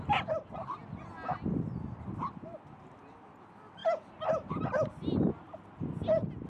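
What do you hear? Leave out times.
Shetland sheepdog barking over and over in short, high yips, in quick runs with a few brief lulls.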